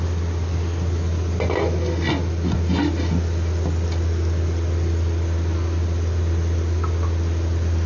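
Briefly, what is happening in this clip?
Wooden spoon stirring chicken and drumstick curry in a pan.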